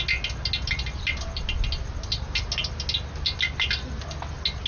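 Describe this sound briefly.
Quick, light clicks and taps of chopsticks working a loose shredded filling on a plate and onto rounds of dough, over a steady low rumble.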